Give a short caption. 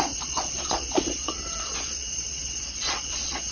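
Steady high-pitched chirring of a cricket and insect chorus, broken by a few short sharp clicks and taps.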